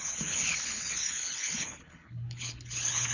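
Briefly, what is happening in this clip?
Small electric gear motors of a RoboRobo kit robot whirring in many short stop-start bursts as it is driven forward, backward and turned.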